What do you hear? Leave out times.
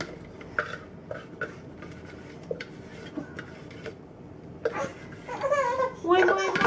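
Scattered plastic and metal clicks and knocks as a food processor's metal grating disc and plastic lid are handled and taken apart over a bowl, clearing out potato pieces the grater missed.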